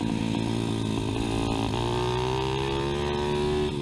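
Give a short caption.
Single-cylinder 140 cc four-stroke pit bike engine heard from on board while racing, its note climbing under throttle through the gears and falling back into the corners, over and over, with sharp drops in pitch at the shifts.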